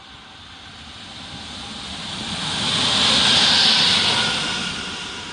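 Class 186 (Bombardier TRAXX) electric locomotive running light through a station at speed. The rush of its wheels on the rails grows as it approaches, peaks with a faint whine as it passes about three and a half seconds in, then fades as it goes away.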